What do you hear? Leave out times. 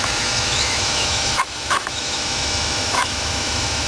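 Steady background hiss, broken by a few scattered light clicks and knocks from a handheld camera being moved and refocused.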